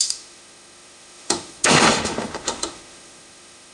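Steel parts knocking on the steel bed of a fly press: a sharp click just after the start, a knock about one and a half seconds in, then a loud metallic clank followed by a short clatter of smaller clinks.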